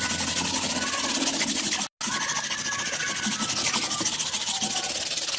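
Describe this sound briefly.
Electric palm sander running against a wooden board, a steady gritty hiss with a faint motor whine.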